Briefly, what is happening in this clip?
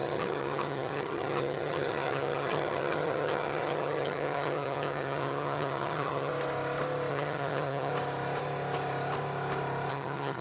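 Engine of an LS3 legged robot running steadily, driving its hydraulics.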